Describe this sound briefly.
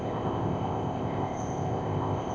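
E5 series Shinkansen, coupled to an E3 series set, running into an underground station platform and slowing.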